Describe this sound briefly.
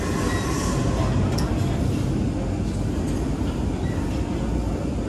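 Steady low rumbling room noise of a busy gym floor.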